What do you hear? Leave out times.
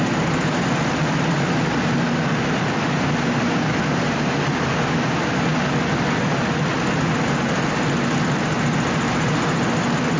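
Several go-kart engines running together during a race, a loud, steady blend of engine noise with no break.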